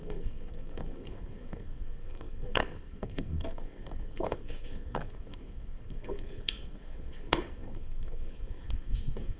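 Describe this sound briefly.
Light pattering with scattered small clicks and crackles on a tray of reformed gym chalk slabs as coloured powder is added to them.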